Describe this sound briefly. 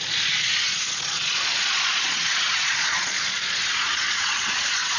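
1:64 die-cast race cars rolling down a gravity race track.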